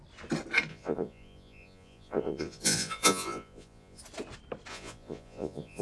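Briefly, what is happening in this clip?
Metal spoon clinking and scraping against a steel pot and stainless-steel plates as rice is served.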